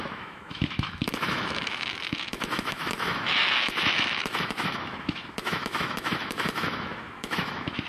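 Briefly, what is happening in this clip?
Fireworks display: a dense barrage of launches and aerial bursts, a rapid run of bangs and pops.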